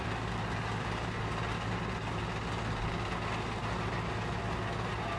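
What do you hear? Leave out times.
Powerscreen mobile screening plant running steadily: a constant low diesel-engine drone with machinery and conveyor noise over it, unchanging throughout.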